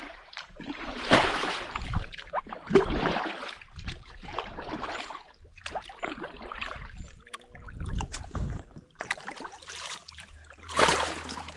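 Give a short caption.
Kayak paddle strokes in the water.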